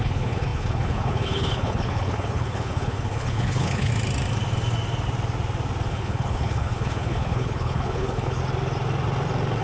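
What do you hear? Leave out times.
Steady motor-vehicle and road traffic noise: a continuous low engine hum under an even rush of road noise.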